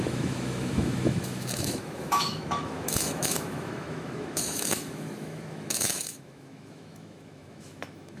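Arc (stick) welding on a steel pipe padlock body: several short bursts of arc noise, each under a second, between about one and a half and six and a half seconds in. Before them, light clinks of small iron parts being handled.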